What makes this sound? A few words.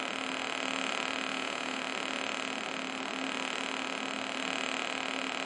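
TIG welder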